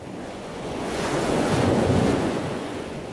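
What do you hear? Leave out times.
Surf.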